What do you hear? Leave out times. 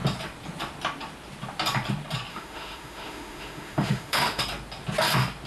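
Irregular clicks, taps and knocks as a kitten bats at and scrambles around a plastic cat toy with a wire wand on a hard tabletop. The taps come in scattered clusters, with a handful of louder knocks.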